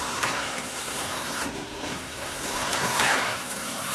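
HO scale slot cars running past on the track, their small electric motors and rail pickups whirring in passes that swell and fade. One pass falls in pitch about two and a half seconds in.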